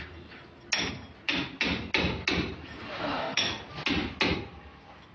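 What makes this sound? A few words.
hammer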